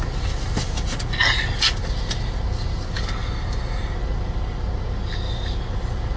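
Semi truck's diesel engine idling, a steady low rumble heard inside the cab, with a few sharp clicks about one and a half seconds in.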